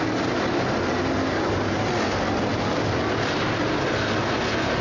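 Pack of 602 crate-engine dirt late model race cars racing around the track, their V8 engines making a loud, steady din.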